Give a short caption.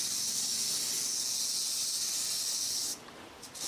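Timber rattlesnake rattling its tail in defensive warning.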